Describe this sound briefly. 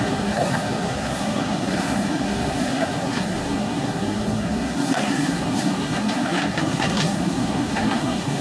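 JCB 3DX backhoe loader's diesel engine running steadily under working load as the backhoe digs. Scattered short clanks and scrapes are heard as the bucket works through stony soil.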